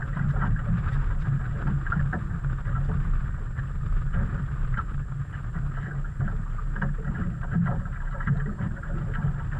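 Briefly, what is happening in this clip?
Steady wind and water noise aboard a small open fishing boat on choppy water, with a few light knocks scattered through.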